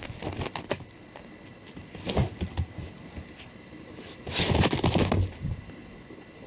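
A cat pouncing and scampering across a woven floor mat while batting a small plastic bottle cap, heard as three bursts of quick clicks and scuffs: about a second at the start, a short one near two seconds in, and about a second near four and a half seconds in.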